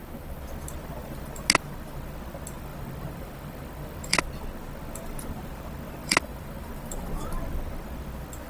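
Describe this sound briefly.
Computer mouse button clicking.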